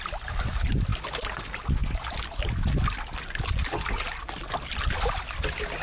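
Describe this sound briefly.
Irregular low thumps and knocks of a small fishing boat on the sea.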